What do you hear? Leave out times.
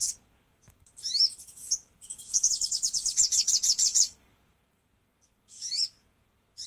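Thick-billed spiderhunter calls.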